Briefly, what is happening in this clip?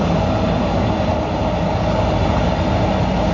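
Claas Jaguar 970 forage harvester with its MAN V8 engine under load, chopping maize.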